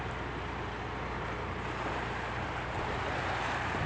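Steady seaside noise of wind and small waves washing onto a stony beach, with no distinct events.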